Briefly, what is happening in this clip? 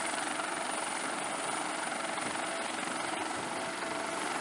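Air-medical helicopter with a fenestron tail running on the pad.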